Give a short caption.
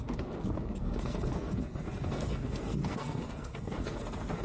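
Mountain bike rolling fast down a rough trail: knobby tyres on dirt and rock, with a constant clatter of knocks and rattles from the bike as it hits rocks and roots.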